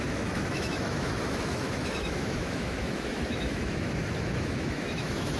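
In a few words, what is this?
surf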